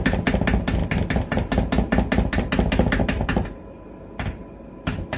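Wire whisk beating cake batter in a bowl by hand, its wires clicking against the bowl in a fast, even rhythm of about eight strokes a second. The beating stops for about a second and a half, then starts again near the end.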